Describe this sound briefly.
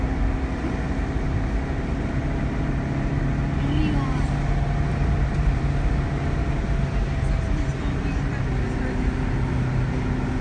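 Steady road noise heard from inside a moving car's cabin: the engine running and the tyres rolling on the highway, with the engine note drifting slowly up and down.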